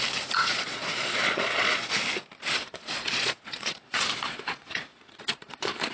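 Paper burger wrapper rustling and crinkling in fits and starts, with stronger crinkles near the end as hands take hold of it.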